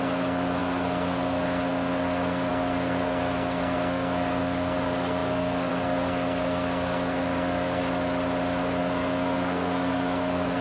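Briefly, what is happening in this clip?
Garden wood chipper-shredder running steadily with a constant hum, its pitch and level unchanged throughout.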